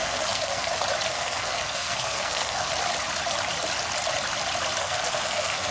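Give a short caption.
Hot spring water welling up and splashing steadily over a round fountain spout into an open-air bath.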